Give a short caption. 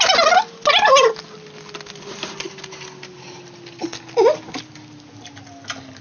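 Eating sounds from someone chewing a burrito: wet chewing and mouth clicks in irregular bursts.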